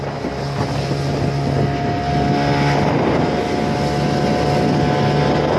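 Speedboat engine running steadily at speed, a constant low drone, under the rush of water and wind buffeting the microphone, with a louder rush about two and a half seconds in.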